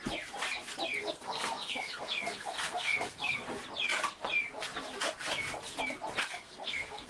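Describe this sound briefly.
Chickens calling.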